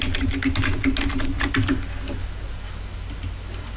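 Typing on a computer keyboard: a quick run of keystrokes that stops about halfway through, leaving a faint low hum.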